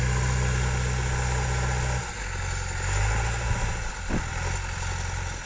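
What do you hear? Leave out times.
JCB 3DX backhoe loader's diesel engine running, revving up and easing off several times as the machine works.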